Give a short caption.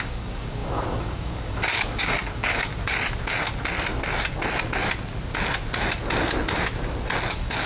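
Aerosol can of satin spray paint used on a hanging axe head.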